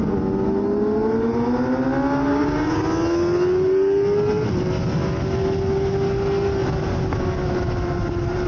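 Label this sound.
motorcycle engine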